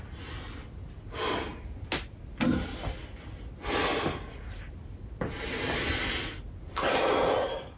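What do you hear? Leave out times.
A man breathing heavily and hard, about six loud breaths with short pauses between them, winded from a heavy set of sumo deadlifts because of poor cardio fitness.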